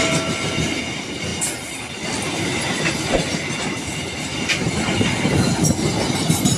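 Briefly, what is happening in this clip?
Freight train of fuel tank wagons rolling past.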